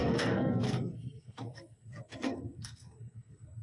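Metal clatter of a hammer and steel pipe handled on a steel truck bed: one loud clang just after the start, then a few lighter clinks and taps.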